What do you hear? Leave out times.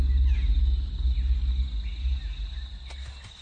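Tropical forest ambience: a steady high-pitched insect drone.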